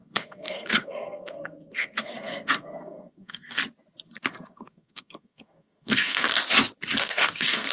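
Glossy glitter slime being pressed and kneaded by hand, giving scattered sticky clicks and pops. About two-thirds of the way in, as the slime is lifted and pulled off the table, the pops turn into a dense, steady crackle.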